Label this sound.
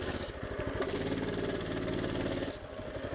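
minibike engine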